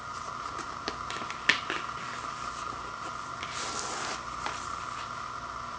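A paper record sleeve being handled: a few small clicks and a sharp tap about one and a half seconds in, then a brief papery swish about three and a half seconds in as a 12-inch vinyl LP slides out of its black paper inner sleeve.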